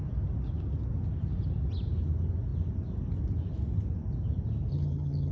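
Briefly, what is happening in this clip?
Outdoor background of a steady low hum with faint bird chirps scattered throughout.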